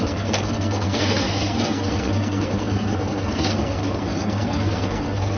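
Felt-tip sketch pen scratching and tapping on paper in quick, short dash strokes, as a drawing is coloured in. A steady low hum runs underneath.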